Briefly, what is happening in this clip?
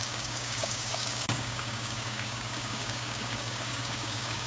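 Chicken wings deep-frying in hot beef tallow: a steady sizzle of bubbling fat, with a constant low hum beneath it and a couple of faint clicks.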